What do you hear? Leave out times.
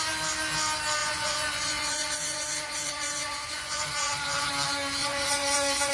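Handheld rotary grinding tool running with a steady motor whine.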